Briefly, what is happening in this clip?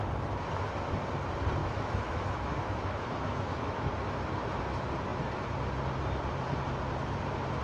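Steady noise inside a moving car's cabin in heavy rain: rain on the roof and windscreen, tyres on the wet road, and the engine's low hum underneath, unchanging throughout.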